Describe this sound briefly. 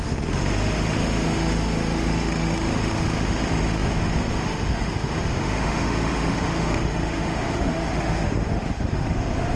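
A go-kart's engine heard from on board, revving up along the straights and easing off into the corners.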